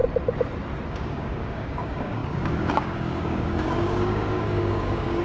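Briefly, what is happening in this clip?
City street traffic: cars and other road vehicles running past.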